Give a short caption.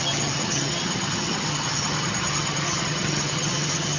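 An engine running steadily with a low hum.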